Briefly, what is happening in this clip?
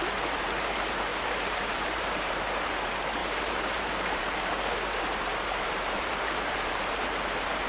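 Small rocky brook running over stones and riffles: a steady, even rush of water.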